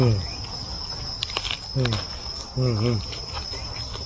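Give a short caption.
A steady, high-pitched drone of insects. Over it, men give several short "mm" hums of approval, each falling in pitch, while they chew, with faint crisp chewing clicks between them.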